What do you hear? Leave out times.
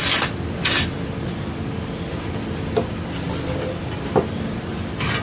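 Rice being washed in a steel bowl.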